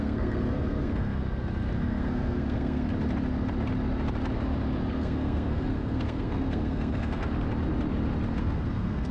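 Steady wind and road noise while riding along a paved road, with a low steady hum underneath.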